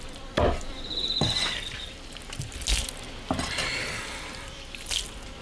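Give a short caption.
A cleaver knocking on a wooden chopping block in irregular single strokes as cooked beef tendon is cut and handled. Insects chirp in short high buzzy trills between the knocks.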